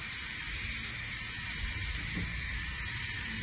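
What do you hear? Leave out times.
MicroTouch Solo cordless beard trimmer running steadily as it is worked over beard hair, a high-pitched whir that is far from quiet. Its blades are failing to cut the beard.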